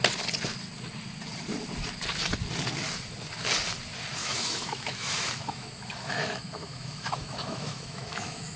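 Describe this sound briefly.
Cattle eating feed from a plastic bucket close by, with scattered clicks and rustles of muzzles in the feed and grass.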